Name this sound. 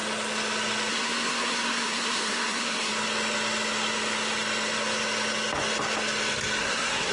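hand mixer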